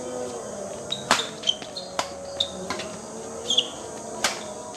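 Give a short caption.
Badminton rally: a string of sharp racket hits on the shuttlecock.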